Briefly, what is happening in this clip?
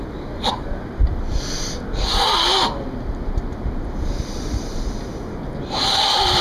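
Forceful, audible Sanchin kata breathing of a Goju-ryu karateka: three loud forced breaths drawn through a tightened throat.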